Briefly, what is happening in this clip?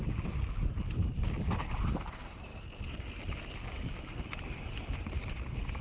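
YT Capra enduro mountain bike descending a dirt and gravel trail: knobby tyres rolling over loose stones, the bike rattling over bumps, and wind buffeting the microphone.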